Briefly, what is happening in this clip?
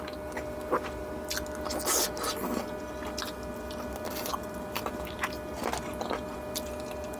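Close-miked eating: biting into and chewing chicken on the bone and naan.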